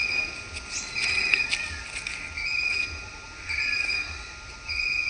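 A high, even chirping call from an animal, each call about half a second long, repeated steadily about once a second, with a faint low background hum.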